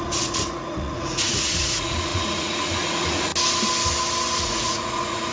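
A Paasche H airbrush spraying into a paper towel to test and clear it before painting. A few short puffs come first, then a steady spraying hiss from about one and a half seconds in, broken once briefly.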